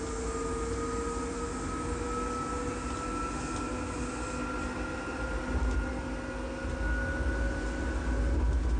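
Traction motors of an SZU Be 520 electric railcar whining, their pitch slowly rising as the train gathers speed, over a steady low running rumble, heard from inside the passenger saloon.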